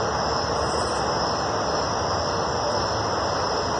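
Crickets trilling in one steady, unbroken high note, over a low background hiss.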